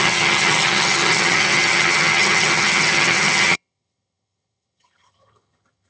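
Single-serve countertop blender running at full speed, a steady motor hum under the whir of blending carrot, spinach, garlic and water into juice. The motor cuts off suddenly just before three and a half seconds in.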